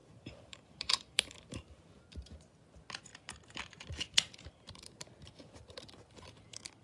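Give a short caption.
LEGO bricks being handled and pressed onto a baseplate: irregular sharp plastic clicks.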